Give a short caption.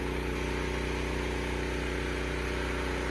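Engine running steadily.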